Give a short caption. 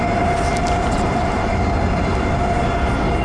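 Bombardier B-series electric multiple unit heard from inside the carriage while running between stations: a steady rumble of wheels on track with a steady high tone over it.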